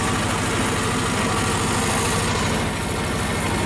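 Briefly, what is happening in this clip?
T-25 Władimirec tractor's two-cylinder air-cooled diesel running steadily while driving, heard from the open, cab-less driver's seat right beside the engine and exhaust.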